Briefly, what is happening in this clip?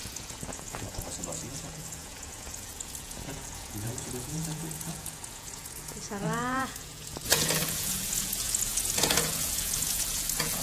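Beef steak sizzling in oil on a hot electric grill plate.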